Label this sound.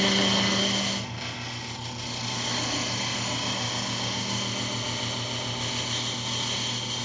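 wood lathe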